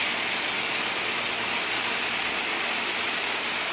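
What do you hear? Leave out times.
HO scale Athearn Blue Box KCS GP40 model locomotive running with its freight cars: a steady whirring hiss of the motor and wheels on the track.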